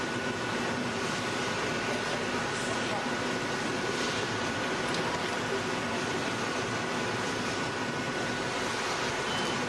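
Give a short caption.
Steady industrial machinery noise from a hot coil-spring winding machine at work: an even rumble and hiss with a constant high whine, and a few faint clicks.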